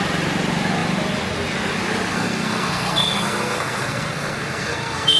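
Steady background traffic noise with a low hum, broken by a short high tone about halfway and a louder, brief shrill sound near the end.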